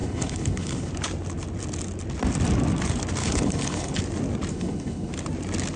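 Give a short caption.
Aerial firework shells bursting in a fireworks display.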